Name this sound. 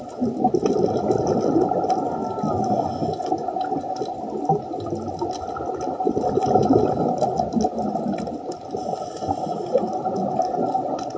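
underwater bubbles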